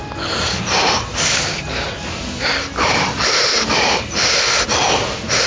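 A man breathing hard after a heavy set of high rows: rapid, loud breaths in and out close to a clip-on mic, coming stronger and closer together in the second half.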